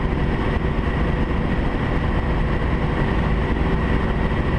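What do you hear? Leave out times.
Small single-engine bush plane's piston engine and propeller running steadily in cruise, heard from inside the cockpit as a loud, even drone with a constant pitch.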